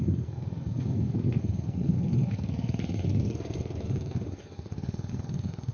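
A freight train of empty flat wagons rumbling and rattling along the rails as it passes and draws away.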